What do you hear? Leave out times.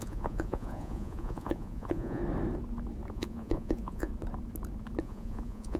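Soft, close-miked ASMR clicking sounds.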